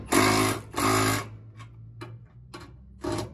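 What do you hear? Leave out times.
Cordless impact wrench hammering on the lug nuts that pull a spare tire up against the trailer's cross member.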